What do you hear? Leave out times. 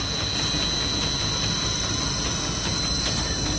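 Single-wall corrugated pipe production line running: a steady high whine over a low machine hum.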